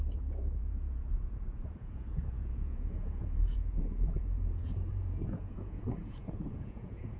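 Wind rumbling on the microphone of a camera riding on a moving car, over the car's road and engine noise; the rumble eases about four and a half seconds in.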